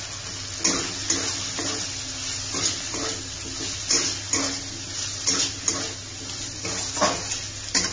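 Metal spatula scraping and knocking irregularly against a metal kadai as pre-fried potato cubes are stirred into frying onion masala, over a steady sizzle of hot oil.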